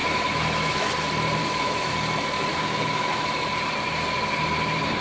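A sailboat's inboard diesel engine running steadily while the boat motors along at about 4 knots, a low hum that pulses gently. A thin, steady high tone sounds alongside it.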